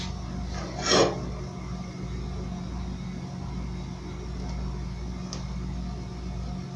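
Steady low hum in a kitchen, with a short clatter about a second in and a faint tick near the end.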